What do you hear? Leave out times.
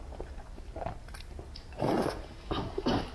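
Wide rice noodles in soup being slurped and chewed.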